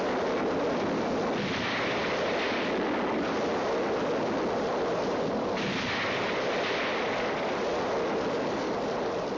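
Continuous loud roar of bombing explosions on a film soundtrack, with brighter surges every few seconds, dropping away shortly before the end.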